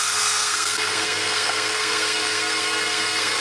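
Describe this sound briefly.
Woodworking power tool running steadily: a high whine of steady tones over dense hiss.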